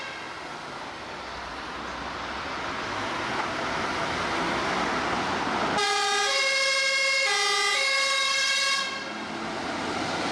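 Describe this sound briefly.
Diesel engines of MAN HLF fire engines running as they pull out and drive past.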